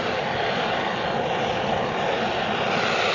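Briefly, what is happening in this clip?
Butane mini blowtorch flame running with a steady roaring hiss as it heats the bottom of a bee smoker's metal firebox to light the fuel inside.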